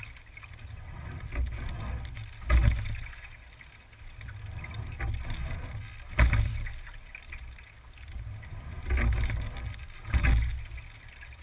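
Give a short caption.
Single scull being rowed at a steady, easy rate.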